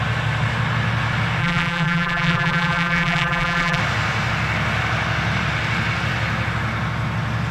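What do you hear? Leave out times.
New Holland combine harvester running steadily in a barley field, with a tractor working alongside: a continuous engine and machinery drone.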